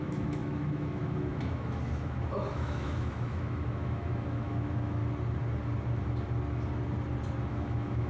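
Hydraulic elevator car travelling up one floor: a steady low hum of the running pump and car ride, which grows stronger about two and a half seconds in.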